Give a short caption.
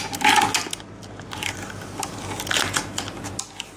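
Clear protective plastic film being peeled off a Radeon RX 480 reference graphics card's shroud: irregular crackling and crinkling clicks, coming in clusters with short pauses between.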